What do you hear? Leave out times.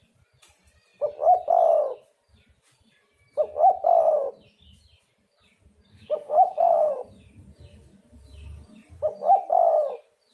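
Spotted dove cooing.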